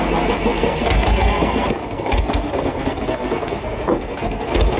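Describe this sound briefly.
Fishing boat's engine running steadily, with a few short knocks along the way.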